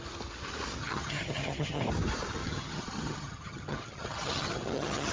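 Skis sliding and scraping over snow, with wind rushing over the microphone; the rush swells twice, about a second in and again near the end.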